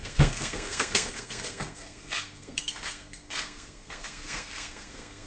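A large cardboard box being handled and its top flaps opened: two sharper knocks about a second apart near the start, then scattered light rustles and scrapes of cardboard.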